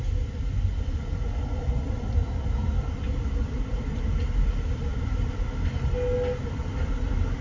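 Steady low rumble of road traffic, cars, vans and trucks moving through a busy junction. A short tone sounds briefly about six seconds in.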